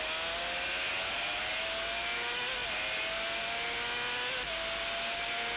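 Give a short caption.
Honda CBR600 motorcycle's inline-four engine pulling hard on track, heard from an onboard camera with heavy wind rush. The engine note rises and falls, with several sudden steps in pitch as gears change.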